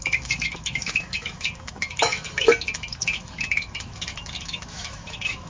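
Hand mixing rice and curry on a stainless steel plate: many small clicks and scrapes of fingers and food against the metal, with a couple of louder knocks a little over two seconds in.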